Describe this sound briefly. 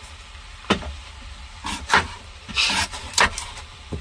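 Kitchen knife chopping unpeeled potatoes on a wooden cutting board.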